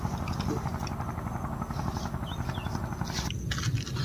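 Steady low rumble of a vehicle running, with a brief louder sound near the end.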